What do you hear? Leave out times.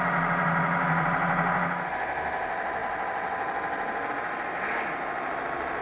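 Simulated air-cooled diesel V8 of an RC Tatra 130 model truck, played through its onboard sound unit's speaker: engine running with howling cooling fans.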